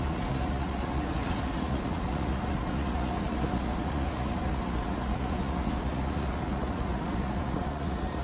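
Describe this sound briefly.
Inside the cab of a Mercedes-Benz SK 1853 truck under way: the steady run of its diesel engine and road noise, with a constant whine.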